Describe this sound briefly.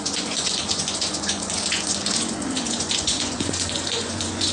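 Water dripping irregularly: a scatter of sharp drip ticks, as from wet eaves and railings in falling snow and rain.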